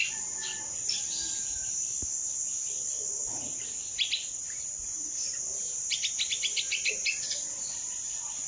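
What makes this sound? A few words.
bulbul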